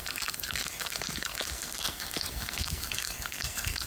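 Small dog lapping milk from a glass bowl: faint, irregular wet clicks of the tongue in the liquid.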